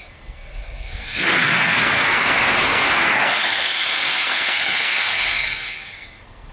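Fructose sugar rocket motor in a 3/4-inch PVC casing, with a 1/4-inch washer nozzle, firing on a thrust stand: a faint fizz as it lights, then about a second in a loud steady rushing hiss at full burn for about two seconds, easing somewhat and then dying away near the end as the motor tails off.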